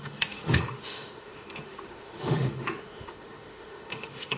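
Metal clicks and knocks as a hex key is fitted into and worked against the blade arbor bolt of a Total cordless circular saw: sharp clicks near the start, a heavier knock about halfway, and a few more clicks near the end.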